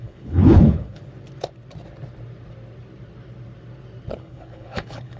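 Cardboard product box being handled: one loud rush and thump just under a second in, then a few light taps and clicks.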